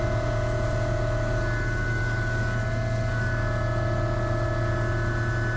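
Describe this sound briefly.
Ultrasport 555 turbine helicopter in flight, heard from inside the cockpit: a steady turbine whine made of several high tones over a loud, constant low drone.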